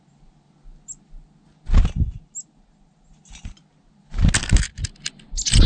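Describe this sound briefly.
Black-capped chickadees calling: three runs of quick, repeated high notes.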